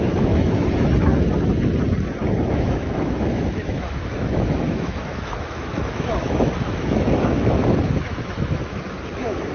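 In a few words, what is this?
surf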